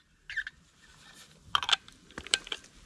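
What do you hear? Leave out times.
Handling a metal thermos flask and its cup.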